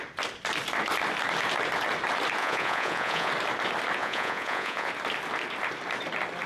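Audience applauding: a few separate claps at first, then about half a second in it fills out into steady applause.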